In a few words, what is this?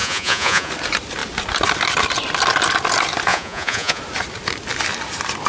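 hex keys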